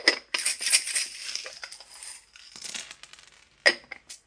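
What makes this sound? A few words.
metal charms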